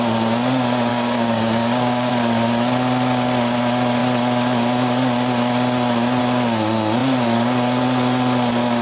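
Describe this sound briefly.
Stihl MS 261 two-stroke chainsaw running steadily under load in a homemade chainsaw mill, ripping a log lengthwise.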